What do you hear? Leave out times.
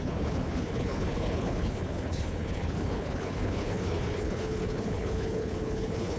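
Bus engine and road noise heard from inside the cabin, running steadily while the bus goes down a steep ghat road.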